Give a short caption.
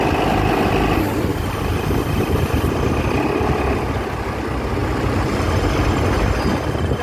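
Diesel engine of a JCB Loadall 535 telehandler running steadily throughout, its level swelling and dipping a little.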